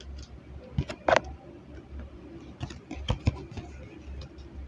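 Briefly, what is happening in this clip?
Tarot cards handled and set against a small wooden easel: a few light clicks and taps.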